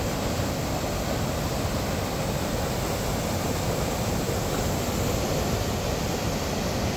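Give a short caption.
Steady rushing of a wide river waterfall, white water pouring over broad stepped rock ledges, loud and unchanging throughout.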